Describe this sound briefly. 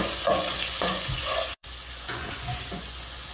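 Fish balls, shrimp, egg and napa cabbage sizzling in a nonstick frying pan while a spatula stirs and knocks against the pan.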